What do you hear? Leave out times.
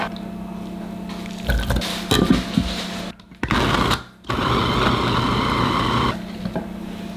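Electric food chopper with a glass bowl, run in three pulses by pressing down on its motor top.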